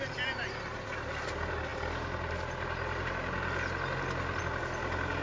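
Tractor engine running steadily under load as it pulls a tine cultivator through a field.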